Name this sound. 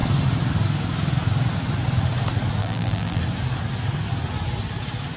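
rumble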